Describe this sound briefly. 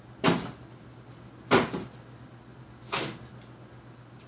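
Kitchen clatter.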